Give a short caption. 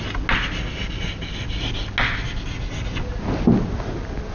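Chalk writing on a chalkboard: irregular, sharp taps and short scrapes as each letter is stroked out, faint against a quiet room.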